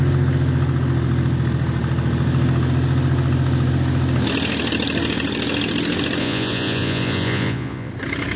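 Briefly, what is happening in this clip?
Farm tractor diesel engine running steadily under load while its hydraulics tip a loaded trailer.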